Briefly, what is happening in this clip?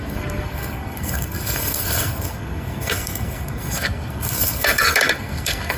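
A metal spoon clinking against a steel cooking pot and a metal serving tray as soft stuffed vegetables are lifted out and set down.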